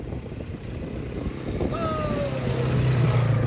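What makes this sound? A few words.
quad bike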